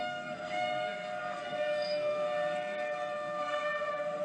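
Steel wheels of slow-rolling covered hopper cars squealing against the rails, several high steady tones overlapping and changing as the cars pass.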